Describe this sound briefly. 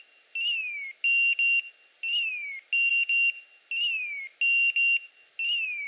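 Hunting-dog beeper collar sounding its point alarm.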